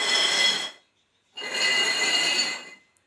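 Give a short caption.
Upturned stainless steel tumblers slid and shuffled across a hard floor: a scraping rasp with a metallic ring.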